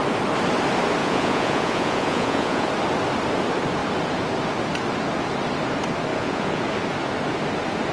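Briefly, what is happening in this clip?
Ocean surf breaking and washing over the shore.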